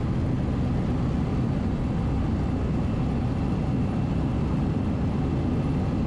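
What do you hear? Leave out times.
Single-engine propeller plane's piston engine running steadily at high power through the takeoff roll and climb, with rushing air.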